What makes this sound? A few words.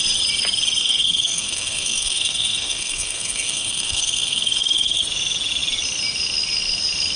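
insects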